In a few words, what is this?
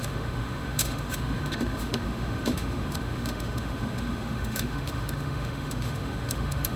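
screwdriver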